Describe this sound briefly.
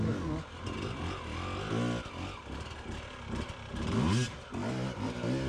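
Enduro dirt bike engine revving hard in repeated bursts, the pitch rising and falling several times as the bike climbs a steep, muddy bank.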